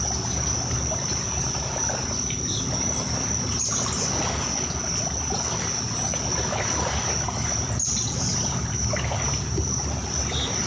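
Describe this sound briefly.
Steady, high-pitched chorus of insects, with a few faint splashes and small sharp sounds from white-tailed deer wading and drinking in shallow pond water.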